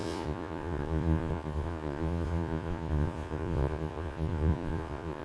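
Low, uneven rumbling and rubbing of hands kneading a crumbly semolina, flour and ghee mixture in a clay bowl.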